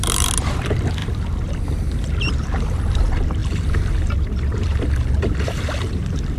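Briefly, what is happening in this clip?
Wind rumbling on the microphone over water lapping against a kayak hull on open ocean.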